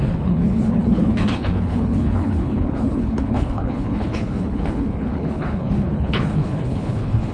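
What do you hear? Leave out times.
Footsteps and knocks on rubble and metal grating.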